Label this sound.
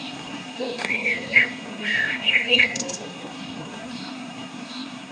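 bird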